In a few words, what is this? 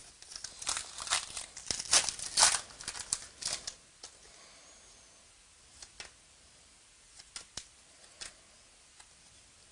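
card pack wrapper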